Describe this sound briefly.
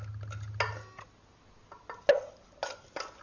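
Wooden spoon stirring thick fruit compote in a small enamel saucepan, with scattered knocks of the spoon against the pan.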